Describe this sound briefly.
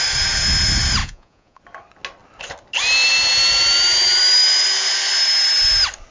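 Cordless drill-driver backing 3-inch by 3/8-inch lag bolts out of a doubled-up 2x4.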